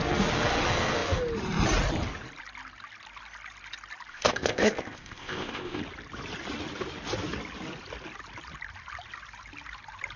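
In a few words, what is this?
plastic toy egg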